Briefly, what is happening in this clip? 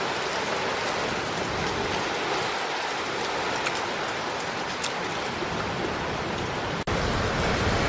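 Steady rushing noise of running water, with a few faint clicks.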